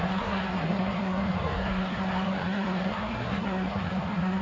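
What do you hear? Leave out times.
Engine machinery running with a steady low drone and constant hum over a wash of noise.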